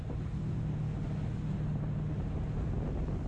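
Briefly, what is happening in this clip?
Towing speedboat's engine running with a steady drone, under heavy wind buffeting on the microphone and rushing water from the wake.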